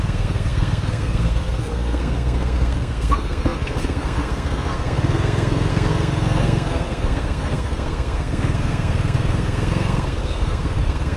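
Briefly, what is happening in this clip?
A motorbike on the move: steady engine and road noise, with a low rumble that swells and fades throughout.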